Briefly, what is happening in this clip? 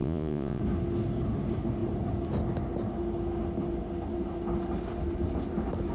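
Docklands Light Railway train heard from inside the car while running.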